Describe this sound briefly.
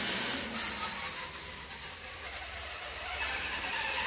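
Electric motor of a 1990 Kyosho Double Dare RC monster truck whining as it is driven in repeated bursts, the pitch rising each time it speeds up and falling away as it eases off, several times over.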